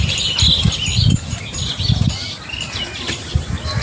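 Outdoor birds chirping now and then, with several soft low thuds close to the microphone.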